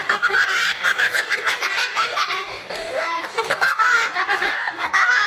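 Several children laughing together, high-pitched and without a break.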